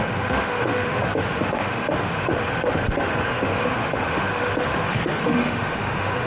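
Cardboard cake boxes being handled and knocked about on a shelf, giving a dozen or so irregular knocks and taps over a steady machine hum.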